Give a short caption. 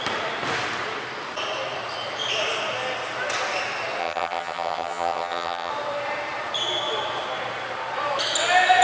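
Live game sound in a gym: a basketball bouncing on a hardwood court amid players' voices calling out, echoing in the large hall. The voices swell into louder shouts a few times.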